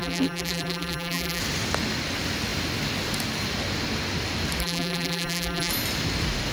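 Steady hiss of rain falling, even and unbroken, with a single sharp click about two seconds in.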